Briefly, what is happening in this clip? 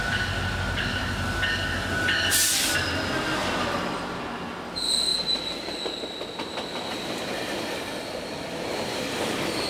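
A GO Transit MP40PH-3C diesel locomotive passes with a deep engine rumble and a steady whine.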